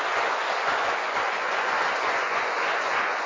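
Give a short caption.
Audience applauding.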